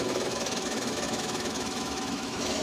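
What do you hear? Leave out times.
Metal lathe running while the cutting tool turns down a steel bolt, the tool shaving metal off the spinning work.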